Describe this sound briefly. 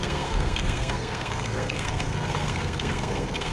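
Steady wind and road noise of a road bike riding uphill, picked up by a body-worn action camera. Motor vehicle engines drone past several times.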